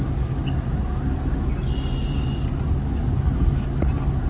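Steady low outdoor rumble throughout, with a faint short falling high whistle about a second in and a single sharp click about four seconds in.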